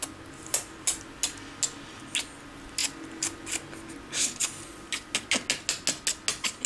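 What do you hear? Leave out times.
A small dog licking a person's face close to the microphone.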